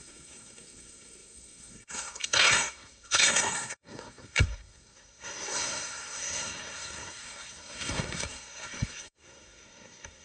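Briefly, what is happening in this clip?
Camping tarp fabric being handled with a few loud rustles.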